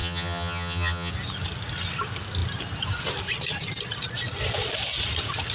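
Grey francolin dust-bathing in dry loose soil: faint scratching and crackling of dirt, with two bursts of scuffling, about three and a half and five seconds in.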